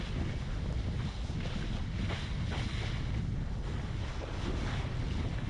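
Heavy wind buffeting the microphone over rushing, splashing water as a kiteboard skims across choppy lake water; it cuts off abruptly at the very end.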